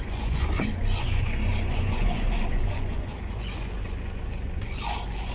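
Wind buffeting the phone's microphone, a steady low rumble outdoors by open water.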